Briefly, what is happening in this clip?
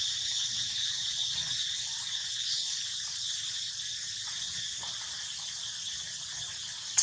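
Steady, high-pitched chorus of insects.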